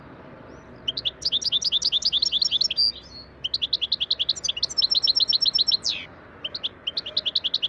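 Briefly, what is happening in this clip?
European goldfinch singing.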